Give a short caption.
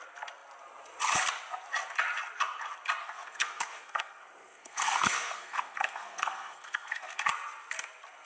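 Giant panda biting and chewing a fresh bamboo shoot.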